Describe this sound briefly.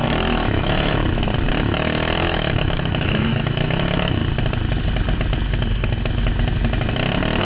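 Racing dirt kart's engine heard from onboard at race speed, its pitch rising and falling as the throttle opens and closes.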